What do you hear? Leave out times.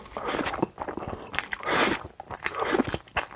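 Close-miked mukbang eating: a man slurping big mouthfuls of black bean sauce noodles and chewing them with wet smacks and clicks.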